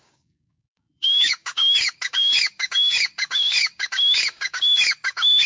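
Grey francolin calling: a loud series of harsh, ringing notes repeated about twice a second, starting about a second in and stopping just before the end.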